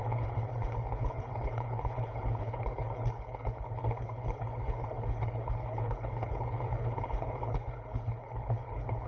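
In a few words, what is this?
wind noise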